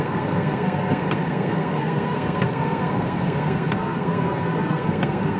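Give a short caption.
Steady cabin drone of a car driving slowly on a snow-covered road, low engine and tyre noise with a few faint ticks. The sound cuts out for an instant late on.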